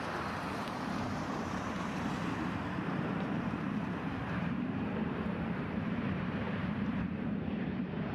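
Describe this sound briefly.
Boeing 737-800's two CFM56-7B turbofan engines running at high power as the jet rolls along the runway.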